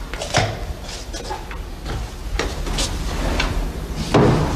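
A door being handled: three sharp clunks of the latch and door, one right at the start, one about a second later and the loudest near the end.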